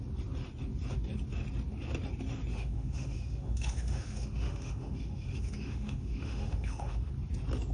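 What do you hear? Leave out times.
Humidifier freezer frost crunching and crackling as it is bitten and chewed close to the microphone.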